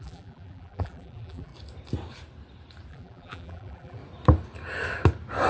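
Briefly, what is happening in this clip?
Eating sounds: a metal fork clicking and scraping against a plate of stir-fry several times.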